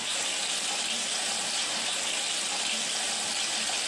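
Water running steadily from a tap, a continuous even hiss that starts just after the beginning.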